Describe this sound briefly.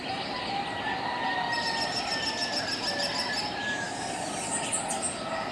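Early-morning outdoor ambience: birds chirping and calling over a steady, dense background hiss.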